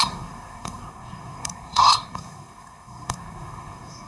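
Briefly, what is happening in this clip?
Computer mouse clicking.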